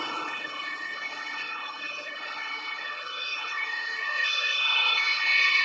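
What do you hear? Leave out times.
Two-tone German emergency-vehicle sirens (Martinshorn) from an ambulance and following fire-service vehicles, rising in loudness as they approach on a call.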